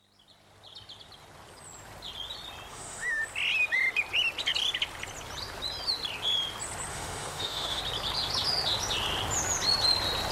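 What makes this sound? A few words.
bird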